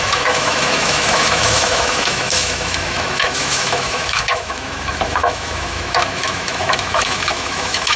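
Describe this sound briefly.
Engine of a truck-based manure spreader running steadily as its rear spreader flings composted pig manure, with irregular sharp clicks and ticks over the low hum.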